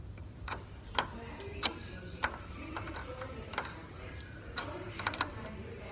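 Light, irregular clicks and taps from hands handling a battery-charger wiring harness and its plastic fuse holder at a tractor battery terminal, about one a second with a quick run of several clicks a little past the middle.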